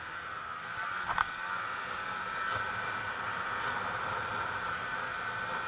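Snowmobile engine running at a steady cruising pace as the sled travels a packed snow trail, with a sharp knock about a second in.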